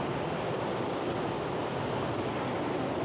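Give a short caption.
Rushing water of a forest stream, a steady, even noise that does not let up.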